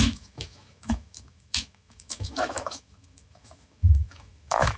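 Scattered small clicks and taps of hands working on the open laptop's internal parts, with a short scraping stretch in the middle, a dull thump about four seconds in and a sharper knock near the end.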